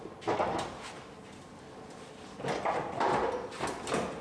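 A few scattered clunks and scuffs from a pickup's crew cab interior as a rear seat is shifted and someone climbs in.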